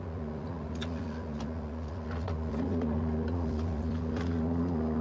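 A steady mechanical hum holding one even pitch, with a few light clicks scattered through it.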